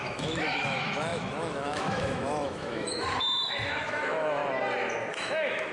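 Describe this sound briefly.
Basketball game in a gym: many voices from players and spectators calling out and chattering over one another, with a basketball bouncing on the hardwood court.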